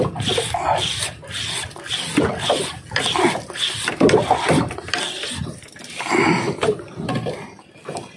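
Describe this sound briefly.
Irregular rubbing and scraping in short strokes, with a few sharper knocks.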